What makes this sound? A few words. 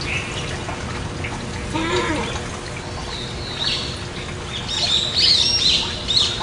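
animal calls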